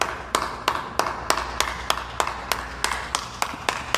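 One person's slow, steady hand clapping, about three claps a second, quickening slightly near the end.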